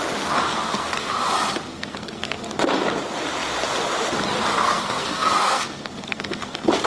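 Riders splashing down one after another into a water-jump pool, a heavy splash about every four seconds (three in all), over a steady rushing hiss of churned water.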